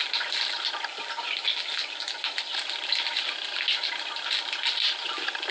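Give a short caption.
Small metal pop rivets clicking against each other and the plastic packet crinkling as they are picked out by hand one at a time and counted.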